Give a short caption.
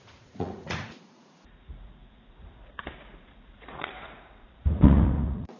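A string of soft knocks and thumps from a cat jumping and landing on a wooden parquet floor.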